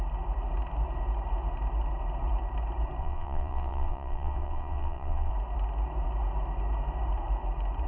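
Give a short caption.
Steady wind buffeting and road rumble on the microphone of a GoPro mounted on a moving bicycle, heaviest in the deep lows.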